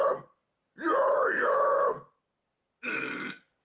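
A man's low, raspy death-metal scream on the practice syllables "ya-yam", using the chest compression technique: the tongue is raised flat against the hard palate so the air comes out compressed and the scream sounds dense and grunty rather than hollow. One scream ends about half a second in, a second runs for just over a second, and a shorter third follows near the end.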